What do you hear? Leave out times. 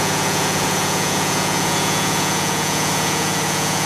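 Detroit Diesel Series 60 inline six-cylinder turbocharged diesel engine running steadily on a test stand.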